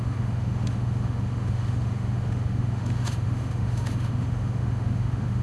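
Steady low hum, with a few faint scratches and clicks from a fingernail picking glue off a hard drive's power cable connector.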